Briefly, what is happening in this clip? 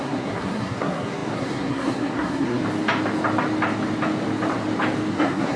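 Repeated light clacks and knocks of small wooden rolling pins on a worktable as dumpling wrappers are rolled out by hand, over a steady low hum.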